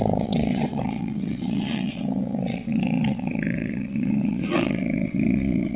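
Kitten purring faintly and steadily while being stroked, the purr pulsing with each breath in and out, about twice a second.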